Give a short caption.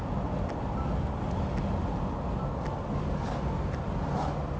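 Steady road and engine noise inside a car cabin at highway speed, a constant low rumble.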